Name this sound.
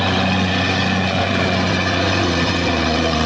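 bulldozer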